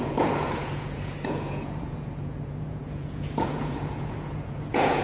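Tennis ball struck by rackets and bouncing on the court during a doubles rally: four sharp pops spread irregularly over five seconds, the loudest near the start and near the end, over a steady low hum.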